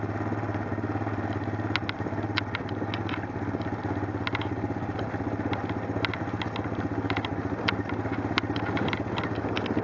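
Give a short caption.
Wheeled dog-training rig rolling over a dirt track: a steady low hum under an even rolling noise.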